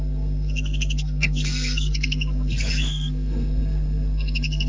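Barn owl owlets giving their hissing, rasping begging calls, short bursts of about half a second repeated roughly once a second, over a steady low hum.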